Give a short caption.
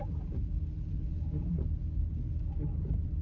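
Inside a car moving on a snow-covered road: a steady rumble of engine and tyres.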